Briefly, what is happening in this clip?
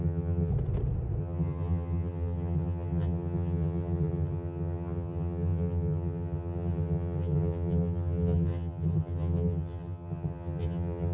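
Car driving, heard from inside the cabin: a steady low rumble of engine and tyres on a wet road.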